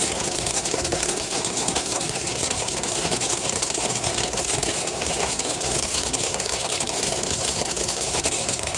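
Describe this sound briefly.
Hail and heavy rain pelting a car's roof and windows, heard from inside the cabin: a dense, steady clatter of countless small impacts.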